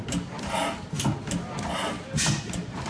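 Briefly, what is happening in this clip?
Industrial Iron Works stationary engine running: an even rhythm of mechanical clacks from its valve gear and crank.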